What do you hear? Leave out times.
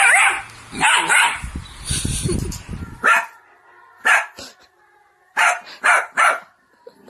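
A dog barking.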